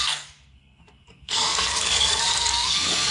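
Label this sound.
drill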